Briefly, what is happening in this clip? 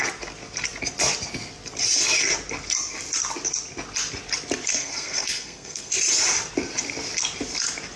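Close-up eating sounds of a person chewing braised octopus: wet, sticky chewing and lip smacks, with several longer slurps as tentacles are sucked in, and light chopstick clicks against the plate.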